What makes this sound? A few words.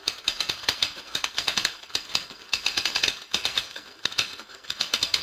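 clicking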